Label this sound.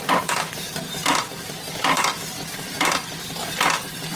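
toy steam engine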